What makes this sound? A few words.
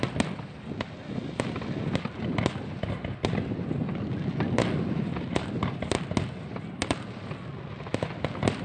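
pops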